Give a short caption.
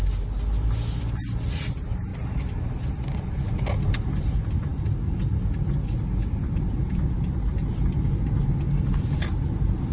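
Road and engine noise heard inside a moving car's cabin: a steady low rumble, with a few scattered clicks and knocks.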